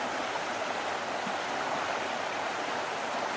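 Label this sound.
water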